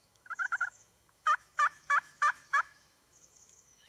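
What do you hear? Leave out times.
Wild turkey calling: two short notes, two quick rattling runs.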